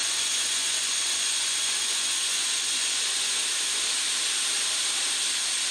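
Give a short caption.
JetCat P200-RX model gas turbine running at a steady speed: a loud rushing hiss with a high, unchanging whine.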